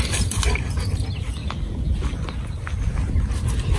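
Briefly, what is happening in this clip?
A dog breathing and sniffing quietly as it noses a log, over a low steady rumble with a few faint clicks.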